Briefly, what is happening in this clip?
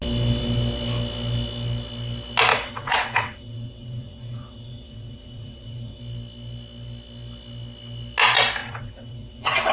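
Dishes and utensils clattering as a plate and bowls are handled on a plastic serving tray: a string of sharp, irregular clicks and knocks.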